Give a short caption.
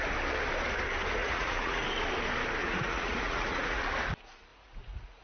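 A shallow river running over rocks.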